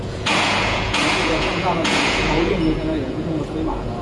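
Three sharp hisses of compressed air from the sewing machine's pneumatic system, each starting suddenly and fading over about half a second, the first three the loudest sounds, with voices murmuring underneath.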